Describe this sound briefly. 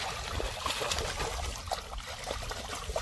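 Hands groping through mud in shallow pond water: steady trickling and sloshing, with many small wet splashes and squelches.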